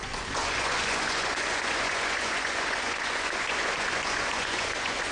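Audience applauding in a large gymnasium, a dense patter of many hands clapping that starts a moment in.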